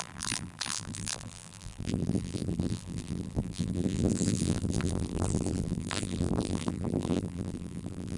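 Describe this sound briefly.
Wind buffeting the microphone in loud gusts.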